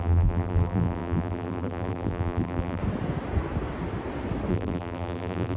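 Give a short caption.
Wind buffeting the phone's microphone in uneven low gusts.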